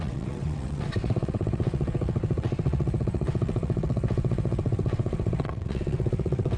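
Kawasaki Dominar 400's single-cylinder engine running at idle through a newly fitted aftermarket slip-on muffler: a rapid, even pulsing exhaust beat that sets in about a second in, dipping briefly near the end.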